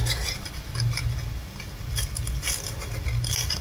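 Paper strip and cardboard being handled and pressed together: scattered light crinkles and sharp ticks, the sharpest near the end, over a steady low hum.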